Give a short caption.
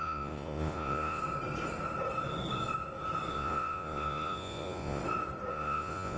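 London Underground Bakerloo line 1972 Tube Stock train running through a tunnel, heard from inside the carriage: loud, steady wheel and running noise with a few clicks.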